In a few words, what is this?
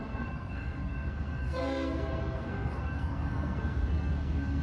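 train horn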